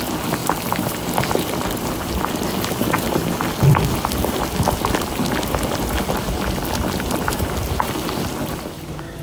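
Potatoes boiling in a pot of water: a faint, steady bubbling with many small pops, quieter in the last second.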